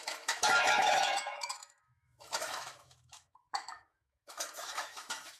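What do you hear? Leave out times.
Metal plates and dishes clattering against each other and a large aluminium cooking pot as the pot is emptied, in about six separate bursts with short silent gaps.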